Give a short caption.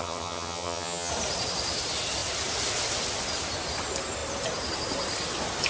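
Outdoor ambience: a steady hiss with short, high bird chirps and trills scattered through it.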